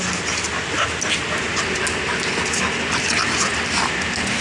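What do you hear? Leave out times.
A golden retriever and a young yellow Labrador play-fighting, panting and scuffling on concrete, with short scattered clicks and taps.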